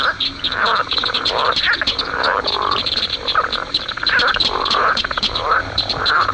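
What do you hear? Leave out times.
Mating chorus of many southern leopard frogs (Rana utricularia).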